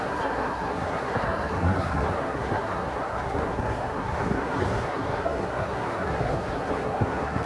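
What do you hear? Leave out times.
Steady rush of river current flowing over a riffle, with low buffeting of wind on the microphone now and then.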